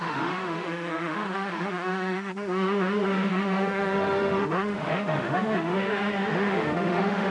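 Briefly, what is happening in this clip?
Several 125cc two-stroke motocross bikes racing around the track, their engines revving up and down in pitch over one another, with a steady low hum underneath.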